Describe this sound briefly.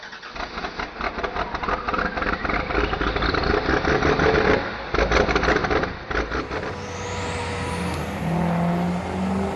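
Ford Super Duty diesel pickup pulling a weight-transfer sled at full throttle.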